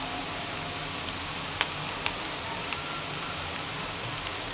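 Sliced onions frying in oil in a pan: a steady sizzling hiss with a few sharp crackles.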